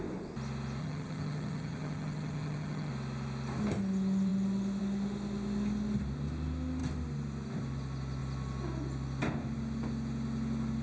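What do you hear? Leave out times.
Side-loading garbage truck's diesel engine running at raised revs to drive the hydraulics while its cart tipper lifts and dumps wheeled trash carts into the hopper.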